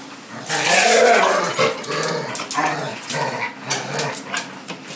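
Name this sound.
dog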